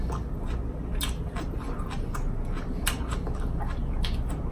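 A person chewing a mouthful of salad close to the microphone: soft wet smacking with a handful of sharp, scattered clicks.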